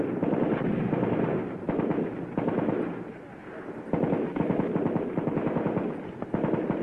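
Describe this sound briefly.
Automatic weapons fire in long rapid bursts.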